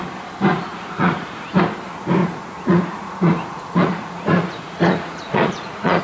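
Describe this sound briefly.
Steam locomotive working hard on the approach.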